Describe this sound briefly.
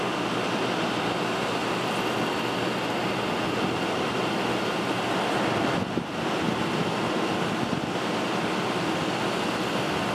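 Wind rushing on the microphone over the steady sound of a diesel switcher locomotive running as it pulls a string of passenger cars.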